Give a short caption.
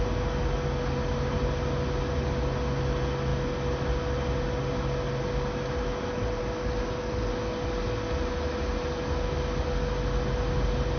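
Wabeco F1200 milling machine, converted to CNC, running under program control: the spindle turns at 8000 rpm with a steady high whine while the cutter feeds slowly along the Y axis, cutting a 1 mm deep slot.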